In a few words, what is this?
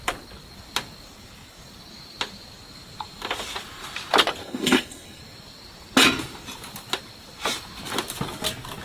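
knocking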